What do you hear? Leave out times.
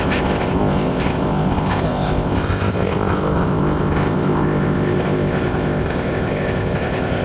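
Engines of many dirt bikes and ATVs running together in a group ride.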